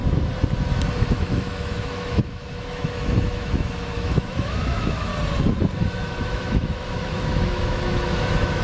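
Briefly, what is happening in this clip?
A 2009 Dodge Ram 5500's Cummins 6.7-litre turbo diesel running with the PTO driving the hydraulic pump of the Altec boom while the boom is lowered and stowed. A steady whine rises and dips in pitch several times as the controls are worked, over a rough, gusty low rumble.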